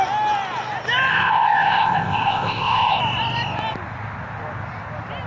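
Shouting and cheering voices of coaches and spectators at a youth football game, several at once and loudest about one and a half seconds in, with one voice holding a long call around the middle.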